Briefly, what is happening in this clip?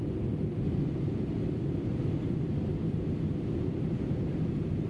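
Steady, low, even cabin noise of an Airbus A319 airliner during its descent to land: the engines and the air rushing past the fuselage, heard from inside the passenger cabin.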